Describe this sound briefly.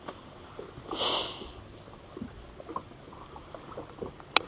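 Small water slaps and knocks against a small fishing boat's hull.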